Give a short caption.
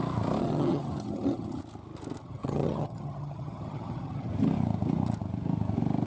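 Trials motorcycle engine running and revving in short bursts as the rider climbs and balances over rocks.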